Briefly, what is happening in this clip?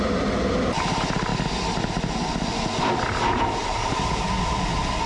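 Cockpit noise of a Su-25 attack jet in flight: the twin turbojet engines and rushing air make a loud, steady rumble.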